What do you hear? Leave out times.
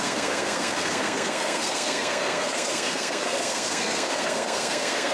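Freight train of covered hopper cars rolling past: steel wheels running steadily and clacking over the rail joints.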